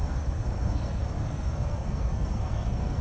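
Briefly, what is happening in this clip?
Garden ambience made up of a steady low rumble.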